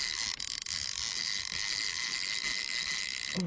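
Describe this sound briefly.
A fishing reel's line clicker ratcheting steadily as a fish strips line off the spool, a catfish taking the live bait.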